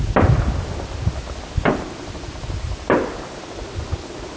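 Distant aerial firework shells bursting: three separate booms about a second and a half apart, each trailing off in a short echo, the last the loudest.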